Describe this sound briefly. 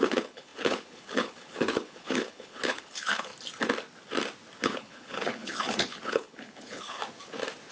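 Clear ice cubes bitten and chewed close to a clip-on microphone: a continuous run of sharp cracks and crunches as the ice breaks between the teeth.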